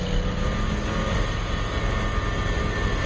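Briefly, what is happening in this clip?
Loader-mounted snowblower running steadily as its auger chews into a snowbank and throws the snow into a dump truck, with the heavy diesel engines running under load.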